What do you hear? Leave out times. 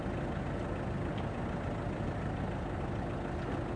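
Truck engine of a truck-mounted folding-boom aerial work platform idling steadily, with a steady mid-pitched hum over it.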